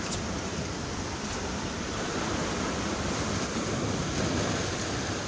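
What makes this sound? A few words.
ocean waves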